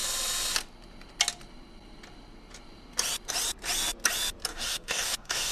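Cordless drill fitted with a socket spinning nuts off the gearbox cover of a GTD-350 helicopter turboshaft engine. The motor whines in short runs: one at the start, a single click about one and a half seconds in, then a quick string of stop-start bursts and a longer run near the end.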